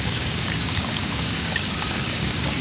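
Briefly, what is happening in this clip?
Steady trickling of running water.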